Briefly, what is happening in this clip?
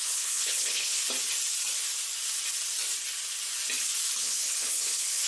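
Stir-frying in a hot wok: rice vermicelli, pork and water mimosa sizzle with a steady hiss while a metal spatula tosses them, scraping and knocking against the wok at irregular moments.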